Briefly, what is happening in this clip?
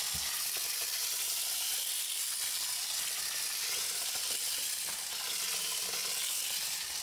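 Freshly boiled water poured in a steady stream into a stainless steel bowl of mung beans, splashing and filling the bowl.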